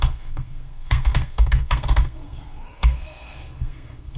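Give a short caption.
Computer keyboard being typed on in short bursts of keystrokes with pauses between.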